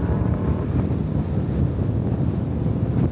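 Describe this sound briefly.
Wind buffeting the microphone of a small camera clamped to the outside of a moving vehicle, over steady road and tyre noise at highway speed.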